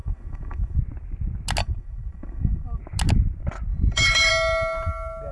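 Dull thuds and two sharp knocks, then a metal object struck once, clanging and ringing for about a second and a half before fading.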